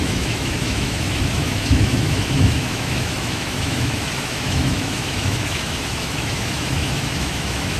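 Thunder rumbling low and long over steady rain, swelling a few times and loudest about one and a half to two and a half seconds in.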